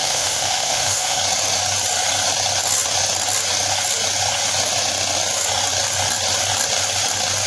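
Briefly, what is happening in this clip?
Electric hand mixer beating vanaspati ghee and egg in a glass bowl.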